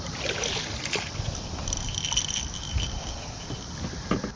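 Soft rustles and short knocks from a landed catfish being handled in a boat, over a steady background hiss with insects chirping.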